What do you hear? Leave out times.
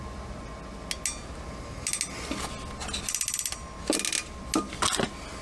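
Hand wire crimper at work on a wiring connector.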